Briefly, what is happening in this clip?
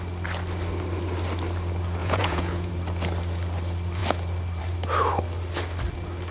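Footsteps of a person walking through a food plot of oats and leafy turnip plants, with the crop brushing against the legs in irregular steps and rustles.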